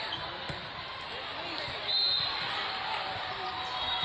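A volleyball bouncing on a hard court with voices around the hall, then a short, shrill referee's whistle about two seconds in, the signal for the serve.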